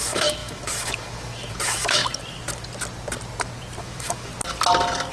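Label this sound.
vegetable peeler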